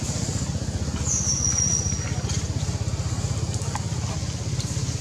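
A motor engine running steadily, a low, fast-pulsing throb. A brief high squeak comes about one and a half seconds in.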